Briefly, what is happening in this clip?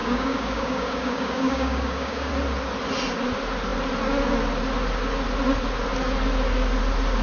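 A honeybee swarm humming steadily, many wingbeats blending into one drone.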